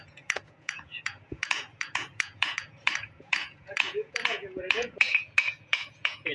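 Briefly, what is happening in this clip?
Hand hammer striking a hot steel hatchet head on an anvil while it is forged.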